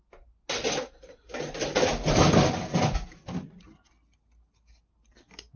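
Plastic packaging crinkling and rustling for about three seconds as the promo card is taken out of the tin's plastic insert, then a few faint light clicks near the end.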